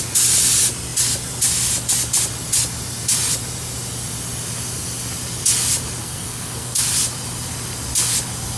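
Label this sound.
spray gun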